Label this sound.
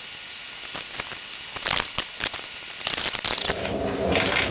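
gas burner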